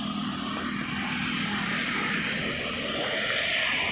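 Steady drone of a motor vehicle, with an even low hum and a hiss above it.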